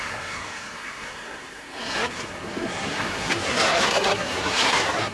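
Wind blowing across the microphone: a steady rush with louder gusts in the second half.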